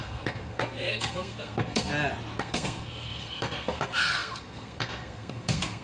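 Butcher's knife knocking against a wooden log chopping block as goat shoulder meat is cut and trimmed: sharp, irregular knocks, about two a second.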